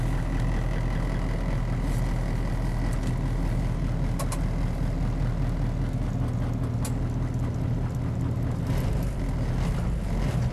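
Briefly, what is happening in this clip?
Suzuki Samurai 1.3-litre carburetted four-cylinder engine running steadily at a raised cold-start fast idle of about 2,000 to 3,000 rpm, warming up after a start at −20°C.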